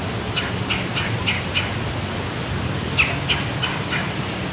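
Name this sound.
animal calls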